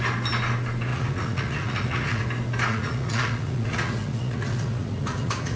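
Glass pendant-light shade being twisted by hand to tighten it onto the lamp socket: faint irregular scrapes and light clicks of glass against the threaded fitting, over a steady low hum.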